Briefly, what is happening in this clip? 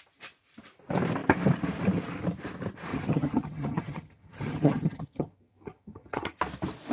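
Cucumbers tumbling out of a plastic bucket into a cardboard box.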